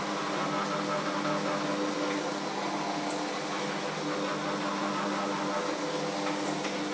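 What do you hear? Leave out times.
Electric hand mixer running steadily in a bowl, a constant motor hum.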